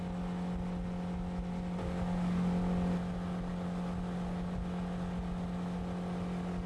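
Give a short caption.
Mercury jet outboard running steadily at speed with the boat on plane, a constant engine drone over the rush of water and air.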